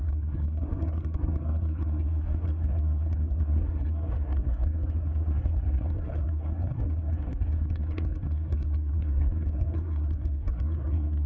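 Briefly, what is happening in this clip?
Steady, loud low rumble of wind buffeting an action camera's microphone at downhill speed on a bicycle descent.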